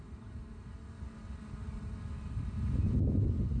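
Wind buffeting an outdoor microphone: an uneven low rumble that swells about three seconds in, with a faint steady hum under it.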